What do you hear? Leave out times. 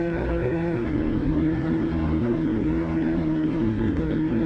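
Onboard sound of a Formula 2500 racing hydroplane's engine running hard, a steady high note.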